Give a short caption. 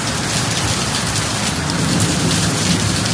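Steady heavy rain, an even dense hiss.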